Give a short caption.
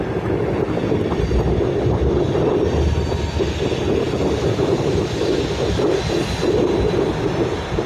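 Freight train moving slowly past at close range: a loaded covered hopper car being shoved by diesel locomotives, with a steady rumble of engines and steel wheels on the rails.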